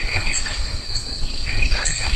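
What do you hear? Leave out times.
Spring woodland ambience: a steady high insect drone with songbirds chirping and calling throughout, over a low rumble.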